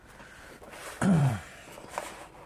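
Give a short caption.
A cardboard-and-plastic action-figure box being handled and turned around on a desk.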